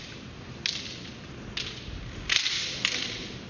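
Bamboo shinai clacking against each other in a kendo exchange: sharp strikes roughly once a second, the loudest cluster near the end with a dull thud under it.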